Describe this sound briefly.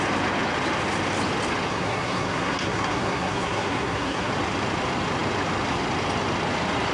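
Road traffic noise.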